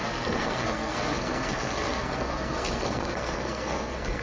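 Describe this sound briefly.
RGT Rescue LC70 1/10-scale RC rock crawler's electric motor and drivetrain running as it crawls over loose rocks. Its tyres and the stones give frequent clicks and knocks throughout.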